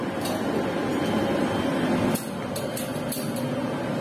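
Metal wire pet cage clinking and rattling a few times as it is handled, a single clink about half a second in and a quick cluster later, over steady background hum.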